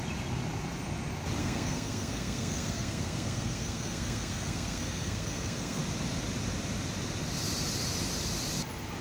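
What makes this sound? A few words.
bus engine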